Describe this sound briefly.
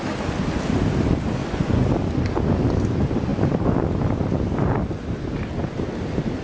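Wind buffeting the microphone: a loud, rushing roar that swells and eases in gusts.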